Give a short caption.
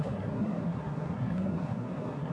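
Running sound inside a JR West 221 series electric train moving at steady speed: a constant rumble of wheels on rail with a faint steady whine, and a few sharp clicks from the wheels over the track.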